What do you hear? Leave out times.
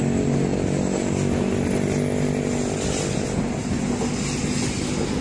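Passenger train coaches rolling past below, a steady rumble of wheels on rail.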